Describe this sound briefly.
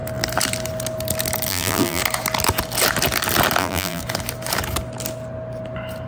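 A foil Pokémon booster pack wrapper being torn open by hand.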